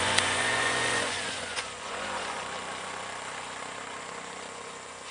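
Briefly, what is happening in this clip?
A small vehicle engine idles steadily.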